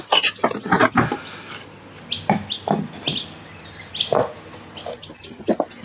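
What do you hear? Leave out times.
Hand-sanding a small hardwood part with abrasive sanding sticks: bursts of rasping back-and-forth strokes, with scattered sharp taps and knocks of wood and tool on the workbench.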